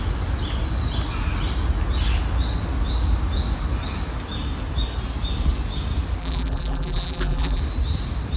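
Small birds chirping, many short high notes a few times a second, over a steady low background rumble.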